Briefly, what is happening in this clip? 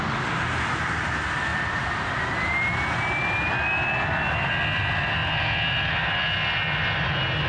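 Airbus A320's CFM56 turbofan engines spooling up for the takeoff roll. A steady jet rumble.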